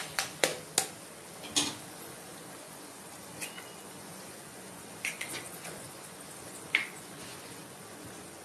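Egg and chopped vegetables frying in hot oil in a nonstick wok: a steady sizzle broken by sharp pops and crackles of spitting oil, several in a cluster near the start and a loud single pop about six and a half seconds in.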